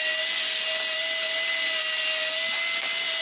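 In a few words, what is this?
power tool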